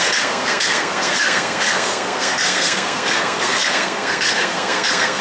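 Felt-tip marker writing on flip-chart paper: a faint run of short scratching strokes, a few per second, as letters are drawn.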